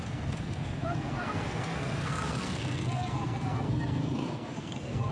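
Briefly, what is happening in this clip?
Crowded market street: motorcycle engines running and passing close by, swelling and fading, over the chatter of many people.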